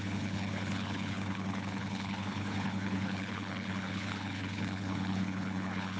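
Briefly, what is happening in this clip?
Hughes 269C light helicopter hovering just above the ground, its four-cylinder Lycoming piston engine and main rotor running steadily with a low, even hum.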